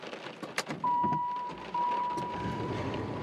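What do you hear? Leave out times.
Dodge Ram pickup started with the key: a click.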